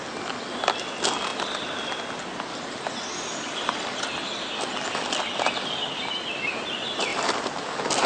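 Birds chirping and singing over a steady outdoor hiss, with scattered faint clicks and a loud burst of noise just before the end.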